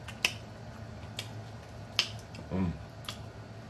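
Close-up eating sounds of snow crab legs picked and sucked at the mouth: a few sharp clicks about a second apart, and a short hum about three seconds in.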